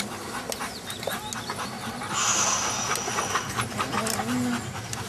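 A dog panting, with a few light clicks.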